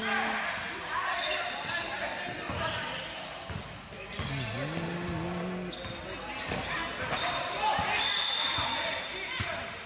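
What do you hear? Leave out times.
Basketball bouncing on a hardwood gym floor during play, with short high sneaker squeaks a few times and players and spectators calling out, all echoing in a large gym.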